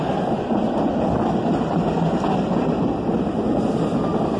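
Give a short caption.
New York City subway train running along the track, its wheels and cars rumbling.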